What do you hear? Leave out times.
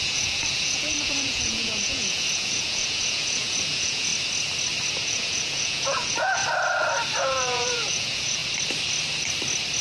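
Steady chorus of field insects, a high shrill trill pulsing evenly, with faint ticks at regular intervals.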